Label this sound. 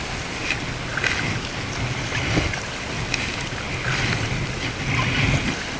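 kayak paddling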